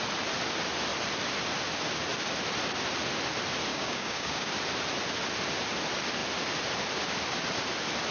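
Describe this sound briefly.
Steady, even hiss with no other sound: the background noise of a transfer of silent film footage.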